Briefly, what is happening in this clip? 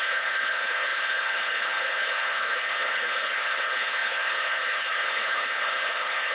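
Handheld embossing heat gun running steadily, a fan's rush with a thin high whine, as it melts ultra thick embossing enamel.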